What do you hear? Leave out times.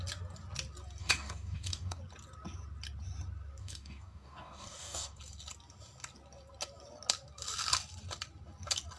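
Close-miked eating: chewing of aloo paratha dipped in dal, with wet mouth smacks and sharp clicks scattered irregularly.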